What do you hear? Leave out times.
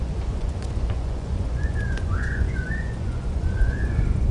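Outdoor ambience.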